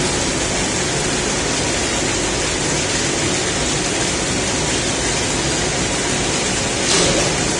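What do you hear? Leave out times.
Gas carburizing pit furnace running with a loud, steady rushing roar and a faint hum.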